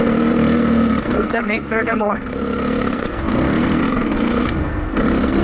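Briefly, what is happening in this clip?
Kawasaki KX100 two-stroke dirt bike engine being ridden hard.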